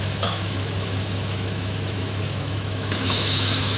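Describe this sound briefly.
Raw chicken pieces frying in hot masala in a kadai.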